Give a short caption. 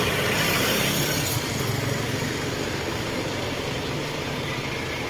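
Pressure washer running: a steady motor hum under the hiss of its high-pressure water jet spraying into a truck's engine bay.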